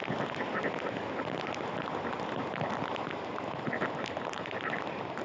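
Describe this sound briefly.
Sea surf washing in the shallows, a steady rush of water with many small crackling splashes.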